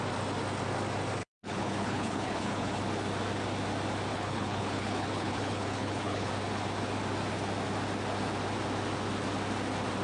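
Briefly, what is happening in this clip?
Steady, loud machinery noise of a running twin-screw extruder and pelletizer line.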